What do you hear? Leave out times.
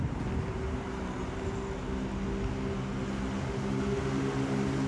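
Street traffic rumble.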